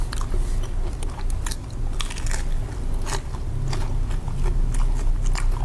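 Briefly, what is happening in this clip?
Close-miked biting and chewing of fried sweet potato and cassava balls, with many scattered crunchy clicks over a low rumbling chew.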